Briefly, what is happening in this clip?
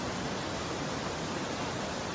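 Floodwater rushing through a street and pouring over a road divider: a steady, unbroken rush of water.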